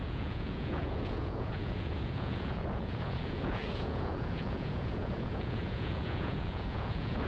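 Heavy wind buffeting the camera microphone while riding downhill at speed: a dense, loud rumble.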